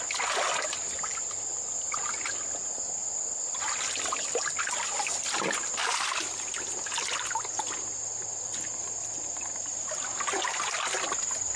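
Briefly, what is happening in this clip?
Water splashing and trickling in irregular bursts.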